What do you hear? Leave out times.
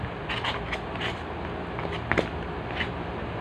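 Hands handling food: scattered light crackles and clicks, a few at a time, over a steady low hum.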